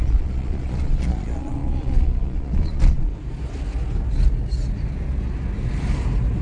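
Steady low road and engine rumble inside a moving car's cabin, with a faint voice underneath; it cuts off abruptly near the end.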